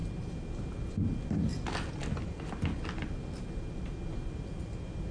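Workbench handling noise from a carbon-fibre drone frame and hex driver on a silicone mat: two soft knocks about a second in, then a few light clicks over the next second and a half.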